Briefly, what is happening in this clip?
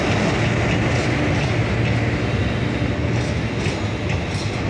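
A passenger train rolls past close by, its wheels clicking over the rail joints in a steady clickety-clack over the running rumble.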